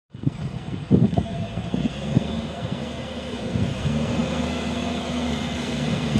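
Diesel engine of a New Holland B115B backhoe loader running steadily as the machine drives closer, growing slowly louder, with a few knocks between a half and two seconds in.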